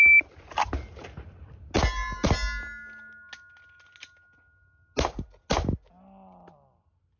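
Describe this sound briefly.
Shot timer's start beep.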